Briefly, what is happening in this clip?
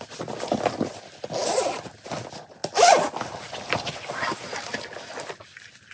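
Irregular rustling and scraping from handling, in short uneven strokes.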